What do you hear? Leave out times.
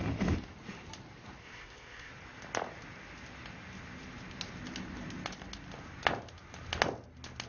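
Balloon slowly deflating inside a papier-mâché shell: irregular crackles, ticks and crinkles as the rubber shrinks and peels away from the pasted paper.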